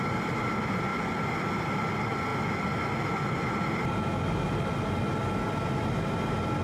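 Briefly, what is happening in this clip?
Steady aircraft engine drone with a constant high whine, heard from on board.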